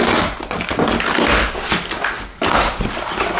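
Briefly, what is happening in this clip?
A cardboard box and the packaging inside it being rummaged through by hand: a steady run of rustling, scraping and crinkling with short knocks.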